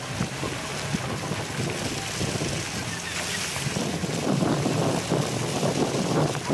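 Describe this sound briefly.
Heavy rain pouring down with strong wind buffeting the microphone. Abrupt cuts follow.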